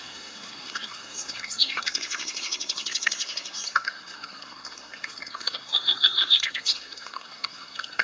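Common nightingale singing: a fast rattling trill of about ten notes a second from around one and a half to three and a half seconds in, then a short run of clear repeated notes around five and a half seconds in. Trickling water and a steady high-pitched tone run underneath.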